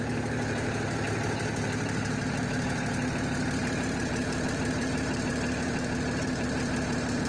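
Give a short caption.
Chongqing Cummins diesel engine of a 500 kVA generator set running steadily at idle just after starting, loud because it runs without an exhaust muffler.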